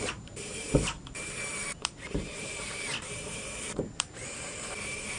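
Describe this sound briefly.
Pen-style mini electric screwdriver driving the small screws of a miniature engine's metal cover, running in short spells with brief pauses between.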